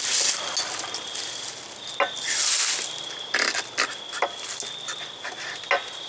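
Knife and fork clicking and scraping on a dinner plate, a handful of sharp separate ticks, with a brief rustle about two and a half seconds in.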